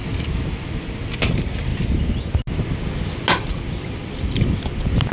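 A husked coconut being struck and cracked open: a few sharp knocks, the loudest about two-thirds of the way through, over a low rumble.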